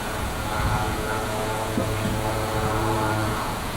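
A faint, steady hum with a stack of overtones, fading out shortly before the end, and a single soft knock about two seconds in.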